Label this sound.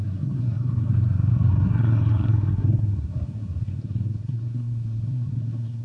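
motorcycle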